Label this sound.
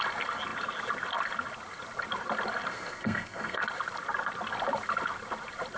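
kayak paddle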